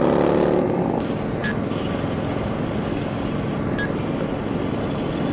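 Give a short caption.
Sport motorcycle's engine accelerating hard from a stop through the gears, its pitch climbing in rising sweeps as wind rush builds on a helmet-mounted microphone.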